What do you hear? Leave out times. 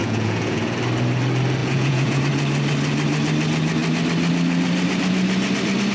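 Pro Stock pulling tractor's turbocharged diesel engine working hard under load on a pull.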